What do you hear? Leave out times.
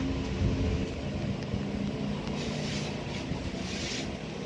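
A steady low mechanical hum and rumble with a held pitched drone.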